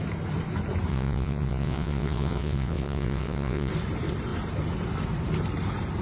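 Heavy rain falling steadily on standing floodwater, with a steady low rumble underneath.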